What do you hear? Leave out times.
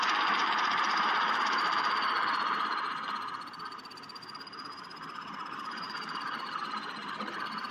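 Buzzing tone from a simulated 555-timer astable oscillator driving a speaker, played through a computer speaker.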